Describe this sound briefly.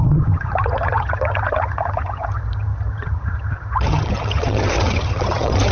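Muffled underwater sound of river water moving around a submerged camera.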